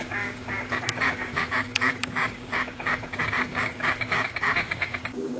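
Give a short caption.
A large flock of waterfowl calling all together, with dense overlapping duck quacks and Canada goose honks.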